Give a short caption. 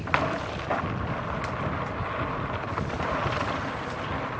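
Mountain bike rolling fast down a dirt trail.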